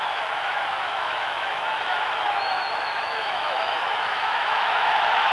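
Football stadium crowd: a steady din of spectators on the terraces, swelling slightly toward the end, with a faint high whistle around the middle.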